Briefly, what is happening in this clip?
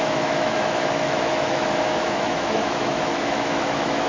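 Steady hiss of circulating water and pumps from the reptile tanks, with a low steady hum underneath.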